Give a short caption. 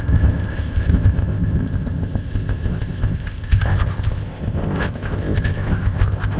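Wind rushing over the microphone of a mountain bike's camera on a fast dirt-trail descent, with the tyres rumbling over dirt and stones and the bike rattling and clicking on the rough ground.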